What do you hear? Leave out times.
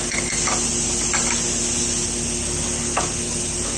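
Light metallic clicks and taps of a connecting-rod bearing cap and its shell being worked by hand onto a crankshaft journal of a 1939 Farmall F-20 engine.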